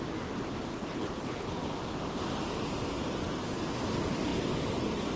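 Ocean surf breaking and washing up a sandy beach, a steady rushing noise that grows a little louder past the middle, with wind buffeting the microphone.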